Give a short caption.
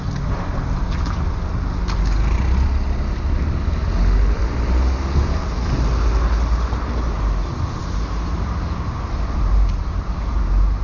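City street traffic on wet roads: car engines and the hiss of tyres on wet tarmac over a steady low rumble.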